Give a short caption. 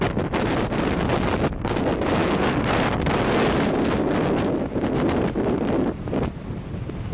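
Strong gusting wind blowing across the camera microphone, loud and rising and falling in surges, easing briefly a few times.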